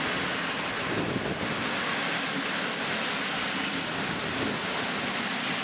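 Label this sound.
passenger train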